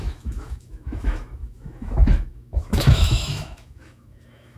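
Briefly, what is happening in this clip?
A Siberian husky snuffling and huffing right up against the phone, with knocks and rubbing as it bumps the phone.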